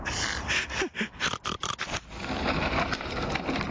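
Short clicks and scrapes with a brief grunt as the mountain bike is set off. From about two seconds in come mountain bike tyres rolling over rock, with wind rushing on the microphone.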